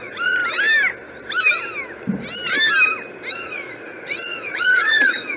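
Several kittens meowing: short, high-pitched mews that overlap, coming in clusters about once a second.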